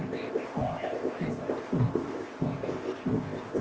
G20 protest - tent village on Bishopsgate - G20 protest - drummers, more helicopters
UK